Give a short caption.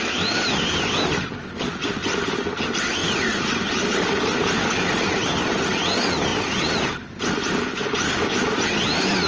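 Electric radio-controlled drift car heard from a camera mounted on its body: a continuous rush of motor and tyre noise, with a high whine that glides up and down as the car accelerates and slides. The sound dips briefly several times.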